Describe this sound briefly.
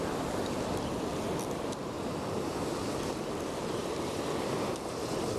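Surf washing against shoreline rocks: a loud, steady rush of waves with no break.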